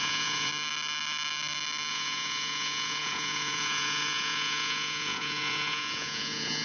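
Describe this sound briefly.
AC TIG welding arc buzzing steadily while filler is laid into a cast aluminum cylinder head, the welder working the foot pedal and flooding the weld with shielding gas to keep it clean.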